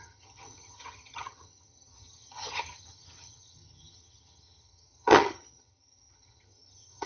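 Handling noises from cleaning a mud crab by hand: scattered soft clicks and scrapes, with a sharp knock about five seconds in and a smaller one about two seconds later, over a low steady hum.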